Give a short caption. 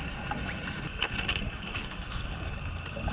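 Muffled underwater noise heard through a diving camera's housing.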